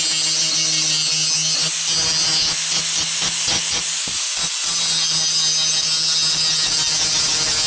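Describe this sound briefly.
Angle grinder running with its abrasive disc grinding the steel of a rusty axe head: a steady motor whine over a harsh, hissing grind.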